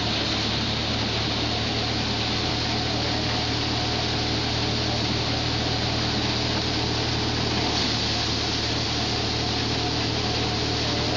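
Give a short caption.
A tractor-driven Ravindra paddy thresher running steadily under load as rice straw is fed into it. A constant low engine drone sits under the rushing of the threshing drum and blower fan.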